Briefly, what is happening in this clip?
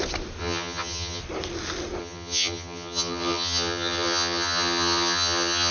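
A few knocks and handling sounds.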